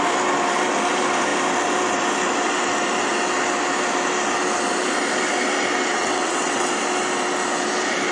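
Countertop blender running steadily with a constant motor hum, blending water, raw cashews and seasonings into a smooth cream.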